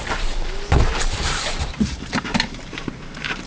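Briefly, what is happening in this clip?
Knocks, thumps and rustling from a sleeping mat and sleeping bag being handled and smoothed out on the floor of a car's cargo area.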